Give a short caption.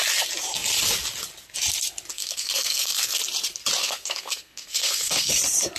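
Strip of small plastic bags of diamond-painting drills crinkling and rustling as it is handled, in irregular spells with short lulls.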